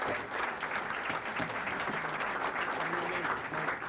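Audience applauding, a dense, steady clapping that thins out near the end.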